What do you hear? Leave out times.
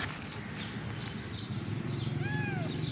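A motor vehicle's engine runs steadily.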